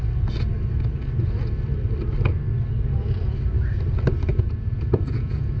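A knife slitting the packing tape on a cardboard box and the flaps being pulled open, with a few sharp clicks and rustles, over a steady low background rumble.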